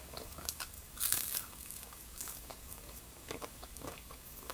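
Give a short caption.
Close-miked crunching and chewing of a crispy fried taquito.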